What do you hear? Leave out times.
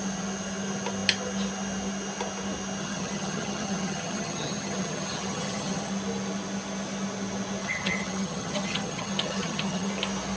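Steady electrical hum of an ATM booth, broken by a few sharp clicks of the ATM's buttons being pressed.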